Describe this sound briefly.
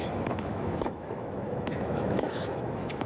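Tennis ball struck back and forth in a long baseline rally.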